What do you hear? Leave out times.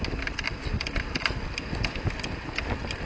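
A road bicycle race pack setting off from a standstill, heard through an action camera.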